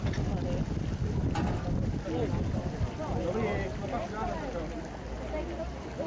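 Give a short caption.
Wind rumbling on the microphone.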